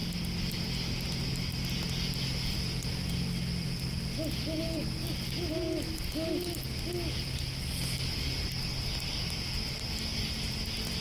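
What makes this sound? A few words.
owl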